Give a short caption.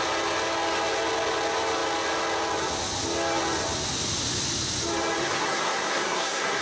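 Norfolk Southern freight locomotive's air horn sounding a series of blasts as the train approaches.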